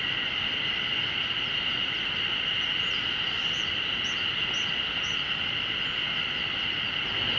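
Steady, high-pitched chorus of insects with no break in it, joined by a few faint short bird chirps in the middle. The chorus cuts off abruptly just before the end.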